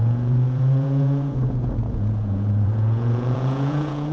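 2006 Dodge Viper SRT-10's 8.3-litre V10 accelerating hard, its revs climbing, dropping with an upshift about one and a half seconds in, then climbing again until another shift near the end.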